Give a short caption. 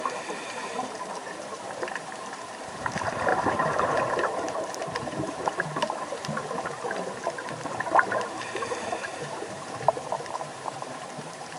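Scuba diver breathing through a regulator underwater.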